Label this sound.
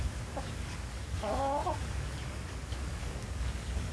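chicken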